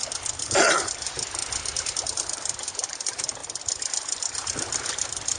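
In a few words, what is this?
fishing reel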